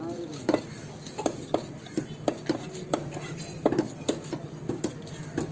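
Long knife cutting a whole tuna into steaks on a chopping block: a steady run of sharp chops, about two to three a second, each with a slight clack as the blade hits the block.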